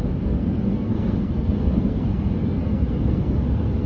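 Steady low engine and road drone inside a truck cab while driving.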